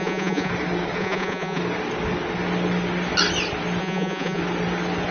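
A steady low mechanical hum fills the room, with one short sharp sound about three seconds in.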